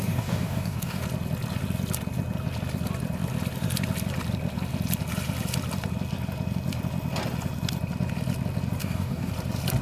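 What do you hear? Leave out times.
A boat's motor running steadily, a constant low drone with no change in speed.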